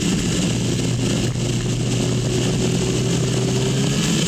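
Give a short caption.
Motorcycle engine under way, its pitch rising and falling again and again as the rider accelerates and eases off through a run of corners, over a steady rush of wind and road noise.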